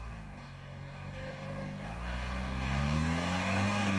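Jeep Wrangler engine pulling through loose sand. The engine note wavers, then rises in pitch and grows louder over the last couple of seconds as the driver gives it more throttle.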